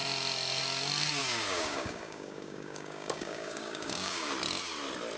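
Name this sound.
chainsaw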